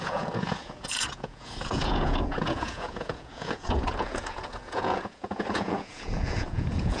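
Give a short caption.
Clicks, knocks and rattles of an airsoft rifle and gear being carried.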